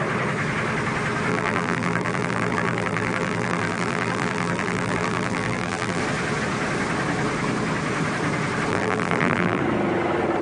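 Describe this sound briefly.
Car traffic: engines running and cars driving past.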